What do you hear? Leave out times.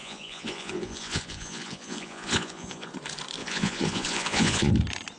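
Gear being handled in a plastic kayak: knocks and clatter against the hull.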